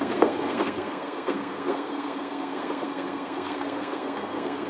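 Skyrail rope-driven suspended car running along its elevated track, heard from inside the car: a steady hum with one held tone, and a few sharp clicks and knocks, several in the first two seconds and one more near the end.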